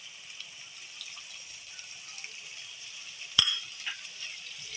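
Oil sizzling steadily in a pot of frying onions and garlic-ginger paste as chopped tomatoes and dry spice powders are tipped in. One sharp knock about three and a half seconds in, the loudest sound, with a lighter knock just after.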